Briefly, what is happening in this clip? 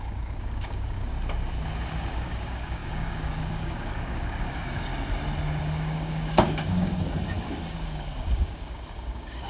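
Diesel dump truck engines running, revving up and down at times.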